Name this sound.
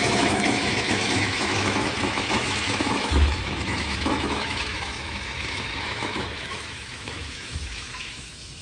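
urinal flush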